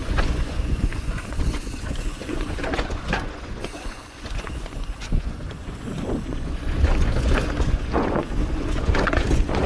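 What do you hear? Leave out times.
Mountain bike riding over rocky dirt singletrack: wind rumbling on the microphone and tyres rolling over dirt, with frequent sharp knocks and rattles as the bike hits rocks.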